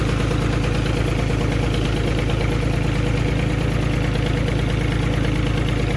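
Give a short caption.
Tractor diesel engine running steadily as the tractor drives through mud and water.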